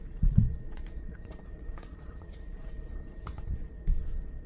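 Hands handling baseball cards: light clicks and taps of card stock, with a dull bump about half a second in and another near the end, over a faint steady electrical hum.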